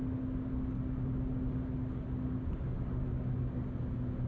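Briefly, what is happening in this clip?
Steady low mechanical hum of the air-supported dome's blower and ventilation fans.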